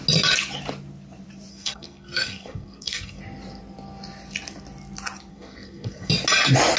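A fork clinking and scraping against a plate in short, separate clatters, with chewing between them. The loudest clatters come just under half a second in and near the end.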